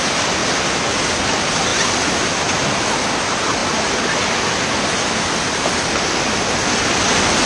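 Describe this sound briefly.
Whitewater rapids rushing steadily around an inflatable raft: a constant, dense noise of churning river water.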